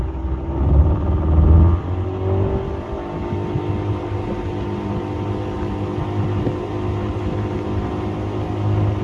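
Boat motor throttled up hard over the first two seconds, then running steady at speed.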